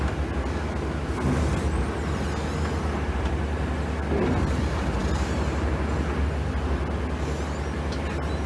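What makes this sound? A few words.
boat engine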